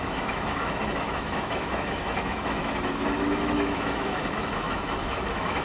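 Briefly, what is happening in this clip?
42-ton model B42 steam crane's boiler exhaust rushing steadily up its stack as it is worked hard to throw flame and sparks, a continuous even rush with a low rumble underneath.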